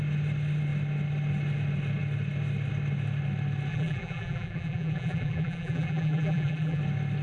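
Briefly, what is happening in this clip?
Motorcycle engine running steadily at cruising speed, with a constant rushing noise over it.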